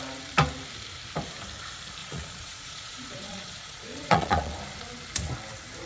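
Garlic frying in butter in a pan, a steady sizzle, with a few sharp knocks of a utensil against the pan, the loudest a cluster about three and a half seconds in.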